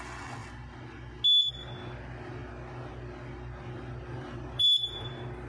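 Fire alarm system giving short, high-pitched beeps, two of them about three seconds apart, over a steady low hum. The beeping is put down to the system having no battery installed.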